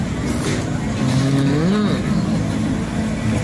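A man's closed-mouth "mmm" of enjoyment as he chews a mouthful of food: one hum about halfway through that rises and then falls in pitch, over steady background noise.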